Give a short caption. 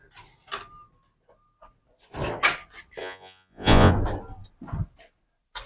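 Footsteps walking across a concrete floor.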